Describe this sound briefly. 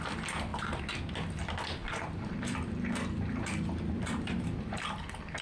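Close-miked chewing of a mouthful of shawarma with the mouth closed: irregular small mouth clicks throughout.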